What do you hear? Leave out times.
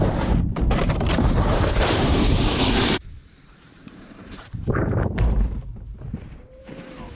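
Wind buffeting an action camera's microphone, mixed with the scrape of a snowboard sliding over snow.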